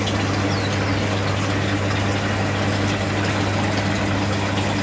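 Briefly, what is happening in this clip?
Aquarium pump humming steadily, with bubbling and trickling water in the tank as a constant hiss over the hum.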